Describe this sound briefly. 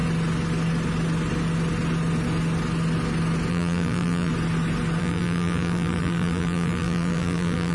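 Small 6.5 hp single-cylinder petrol engine running at a steady speed, driving a rice-husk grinding mill, with a strong even hum.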